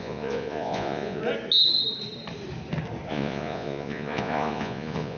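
Referee's whistle: one short, shrill blast about one and a half seconds in, the loudest sound here, signalling the wrestlers to start from the referee's position. Voices of spectators shouting indistinctly go on around it.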